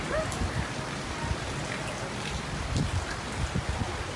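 Rain falling steadily on flood water and foliage, with scattered louder drops.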